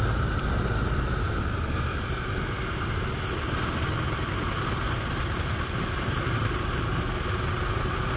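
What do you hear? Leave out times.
Motorcycle engine running steadily at cruising speed, with wind noise on the microphone.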